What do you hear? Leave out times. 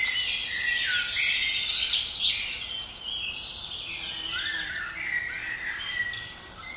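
Woodland birdsong: several songbirds singing over one another in short phrases and trills.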